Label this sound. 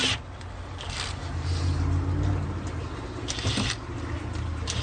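impact driver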